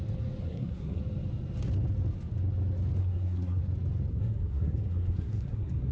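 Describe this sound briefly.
Jet airliner's landing rollout heard from inside the cabin.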